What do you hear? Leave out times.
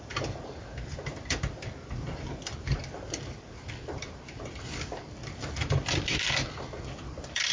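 LEGO plastic pieces being handled and pressed together by hand.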